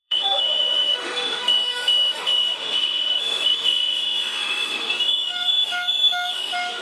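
After a brief silence, sound cuts in suddenly: a loud din of several vehicle horns sounding at once, with steady high-pitched blaring tones. From about two-thirds through, one horn beeps over and over, a little more than twice a second.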